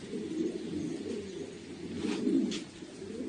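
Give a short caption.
Domestic pigeons cooing over and over in low, repeated calls.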